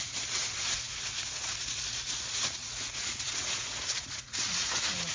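Thin plastic shopping bag crinkling and rustling continuously as hands dig through it, with brief dips in between.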